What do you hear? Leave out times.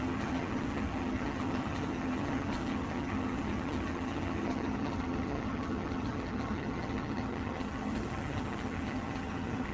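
Pinacho SP/250 tool-room lathe running with its carriage under longitudinal power feed.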